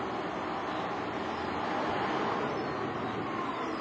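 Open-top double-decker bus's diesel engine running as the bus drives past close by, with street traffic around it; the sound swells to its loudest about halfway through.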